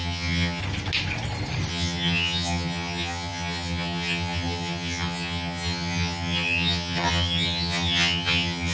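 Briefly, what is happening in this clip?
A wet kitten being washed by hand at a metal sink: water dripping and trickling with faint high chirping squeaks and a few sharp clicks.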